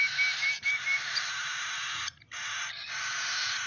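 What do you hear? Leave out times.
Cockatiel chicks begging for food with long runs of raspy, hiss-like calls broken by short pauses.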